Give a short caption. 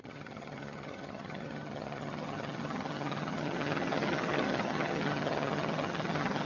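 Air ambulance helicopter's rotor and turbine running, with rapid blade pulsing over a steady low drone.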